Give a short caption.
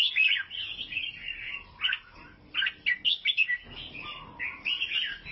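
Albino bulbul singing in a long run of short chirping phrases, one after another with brief gaps.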